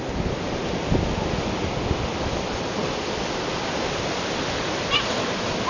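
Ocean surf breaking and washing in a steady rush. A few faint, short high-pitched sounds come through near the end.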